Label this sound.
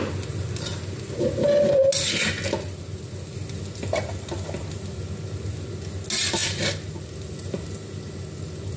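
wok spatula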